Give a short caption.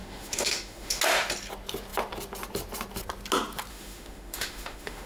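Scattered small clicks, snips and scrapes of hand cutters and plastic as a wired alarm door contact is cut free and worked out of the top of a door frame.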